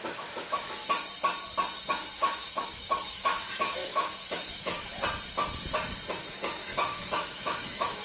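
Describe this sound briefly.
Gas welding torch flame hissing steadily as it welds the seams of a hand-made metal monk's alms bowl.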